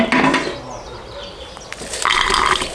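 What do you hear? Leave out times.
Aluminium cooking pot being handled: its metal lid comes off with clanks.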